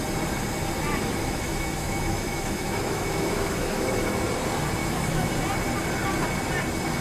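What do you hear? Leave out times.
Steady roadside street ambience: a continuous traffic and engine hum with faint background voices, and a few short knocks.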